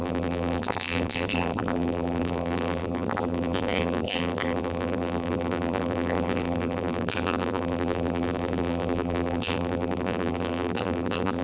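Porcelain teaware clinking on a wooden tea table: a gaiwan, small cups and a pitcher set down and knocked together as they are rinsed with hot water in the first wash of a Chinese tea ceremony, with water poured from the gaiwan into the pitcher. Scattered sharp clinks, the loudest about a second in.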